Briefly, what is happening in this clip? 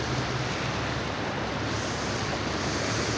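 Fast, silt-laden Gilgit River rushing past a concrete embankment: a steady, unbroken noise of turbulent water and breaking standing waves.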